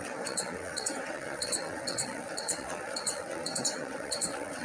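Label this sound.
chirp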